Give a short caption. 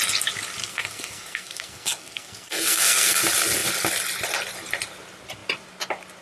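Chopped onions sizzling in hot oil in a kadai, the hiss slowly dying down.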